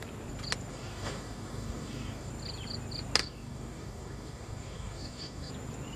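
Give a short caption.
Insects chirping.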